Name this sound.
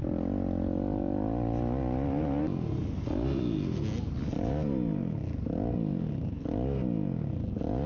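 motorcycle engine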